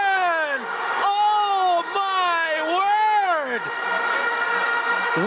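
A commentator's long drawn-out shout celebrating a goal: four sustained high calls, each sliding down in pitch, with a quick rising call near the end.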